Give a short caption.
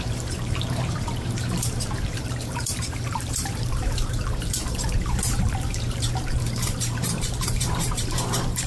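Grooming scissors snipping the fur on a small dog's head and face.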